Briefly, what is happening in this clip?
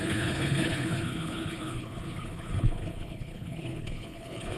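Yamaha WR250 dirt bike engine running at speed on a dirt trail.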